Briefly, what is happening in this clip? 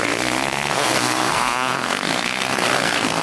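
Several motocross dirt bike engines racing through a corner, revving up and down with their notes overlapping.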